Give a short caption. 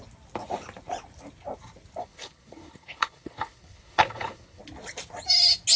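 Pigs at a farrowing.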